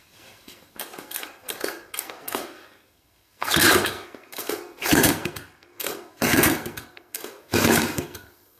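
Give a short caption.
Rebuilt Honda ATC 90 single-cylinder four-stroke engine being turned over by hand for a compression test: a few softer strokes.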